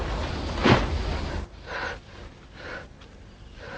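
The tail of gunfire fading at the start, a single sharp shot about a second in, then a wounded man's short gasping breaths, three of them about a second apart.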